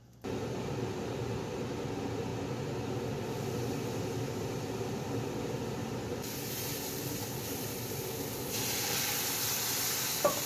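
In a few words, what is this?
range hood fan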